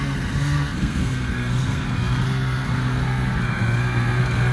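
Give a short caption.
Snowmobile engine running steadily while towing a tube across the snow, slowly growing louder as it comes closer.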